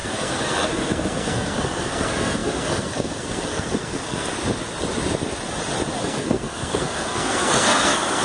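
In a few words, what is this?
ocean waves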